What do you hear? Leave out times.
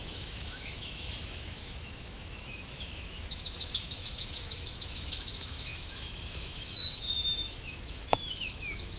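Small songbirds calling.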